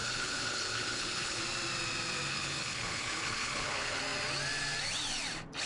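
Power drill boring into a clear acrylic panel. The motor whines steadily, sagging slightly in pitch as the bit bites, then speeds up and slows as the trigger is eased, stopping briefly about five seconds in before starting again.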